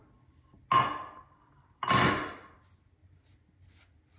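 Two sharp knocks about a second apart, each with a brief ringing tail.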